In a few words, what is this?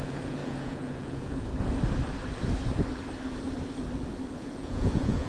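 engine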